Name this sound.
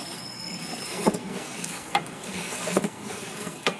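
ladle stirring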